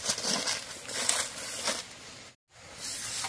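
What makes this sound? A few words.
rustling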